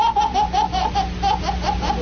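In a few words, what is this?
baby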